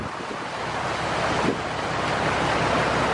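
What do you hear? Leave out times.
Hurricane wind gusting across the microphone as a loud, steady rushing noise.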